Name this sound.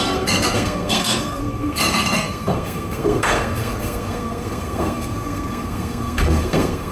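handling noise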